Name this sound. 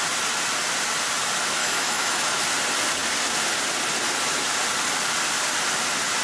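jet engine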